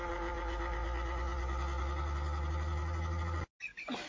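Old pedestal fan running flat out: a loud steady drone with a humming pitch and a heavy low rumble, cutting off suddenly near the end.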